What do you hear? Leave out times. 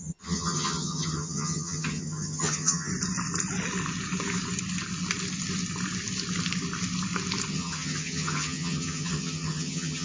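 Neyyappam batter frying in hot oil.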